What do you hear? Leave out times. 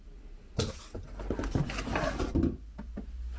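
Cardboard box being opened and a boxed portable power station unpacked: cardboard and packaging rustling and scraping, with scattered knocks and clicks.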